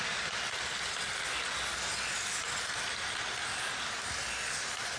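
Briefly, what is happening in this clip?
HO scale model train running on the track.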